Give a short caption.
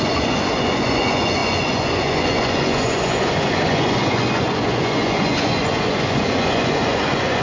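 Container flat wagons of a freight train rolling past steadily, steel wheels running on the rails with faint high ringing tones above the rumble.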